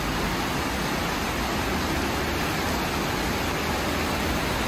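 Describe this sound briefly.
Floodwater rushing through an urban stream channel swollen by heavy rain, a steady loud rush of churning water.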